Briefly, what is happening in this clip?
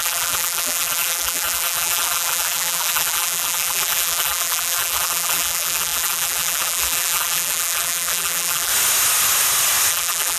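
Shay geared steam locomotive working uphill: a steady rush of steam exhaust and hiss.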